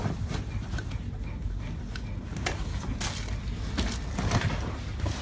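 Irregular clicks, knocks and rustles of a Sweet Cherry SCR13 baby stroller being handled: its seat strap and frame fittings worked by hand, then the stroller shifted about on its wheels.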